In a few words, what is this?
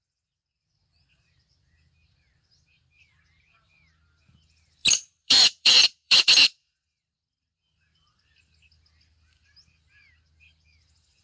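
black francolin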